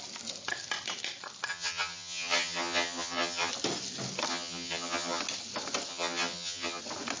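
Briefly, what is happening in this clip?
Butter sizzling in a nonstick frying pan, with frequent clicks and scrapes of a wooden spatula against the pan.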